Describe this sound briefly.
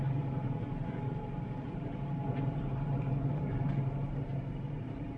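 New Holland T7 tractor engine running steadily under load while pulling a five-furrow plough.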